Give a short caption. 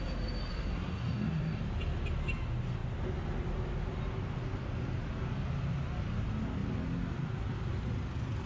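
Steady street traffic noise, a low rumble of passing vehicles' engines, with voices in the background now and then.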